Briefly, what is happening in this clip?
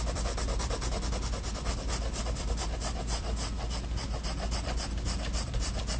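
Faber-Castell Polychromos coloured pencil scratching on sketchbook paper in quick, closely spaced shading strokes.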